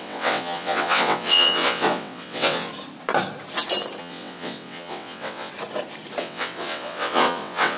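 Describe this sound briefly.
Steel rebar clinking and clanking against a steel bending pipe and the steel pins of a wooden jig as it is bent by hand into rings.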